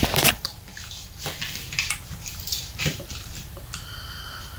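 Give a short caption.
Scratchy rustling and light clicks of small plastic toys being handled and a brush being pulled through a doll's hair.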